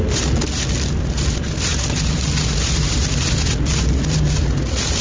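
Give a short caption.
Crinkling and rustling of thin plastic as gloved hands handle chocolate bombs in a clear plastic egg tray, in irregular crackles over a steady low hum.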